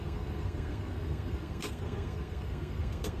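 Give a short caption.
Steady low rumble of a Boeing 737-800 flight deck while taxiing.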